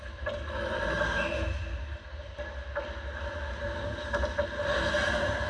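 Ice hockey rink sounds: skates scraping the ice and a few sharp clicks of sticks or puck, over a steady hum and low rumble.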